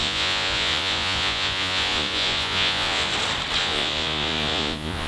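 Steady rush of wind buffeting the microphone on a motorcycle moving at road speed, with the ride's low drone underneath.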